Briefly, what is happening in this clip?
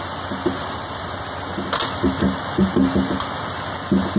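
A tufted titmouse pecking at sunflower seeds on the floor of a clear acrylic window feeder.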